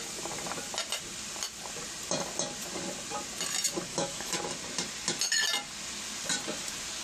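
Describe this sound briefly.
Raw butternut squash cubes being scraped off a ceramic plate with a utensil and dropping into a stainless steel pot: an irregular clatter of knocks and clicks as the pieces hit the plate, the pot and each other, over a steady faint sizzle of onion and celery cooking in olive oil.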